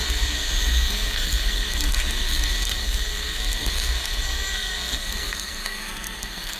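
DJI Mavic Pro quadcopter's propellers and motors whining steadily as it hovers low overhead and sets down, with a low wind rumble on the microphone. Near the end the motors spin down, the whine falling in pitch and fading as it lands.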